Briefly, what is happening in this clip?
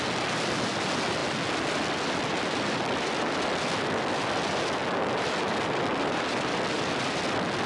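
Heavy, steady wind noise buffeting the microphone of a camera riding on a moving bus, with no engine tone standing out.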